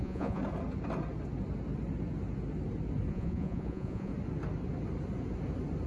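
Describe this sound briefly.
SANY SY500H hydraulic excavator's diesel engine running steadily under load as it digs overburden.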